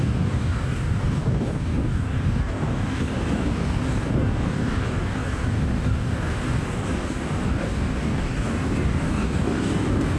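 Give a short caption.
Steady rush of wind buffeting a motorcycle-mounted camera's microphone at road speed, with the Triumph Sprint ST1050's three-cylinder engine running evenly underneath.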